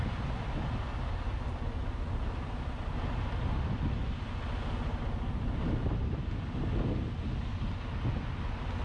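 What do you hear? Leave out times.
Semi tractor's diesel engine idling steadily.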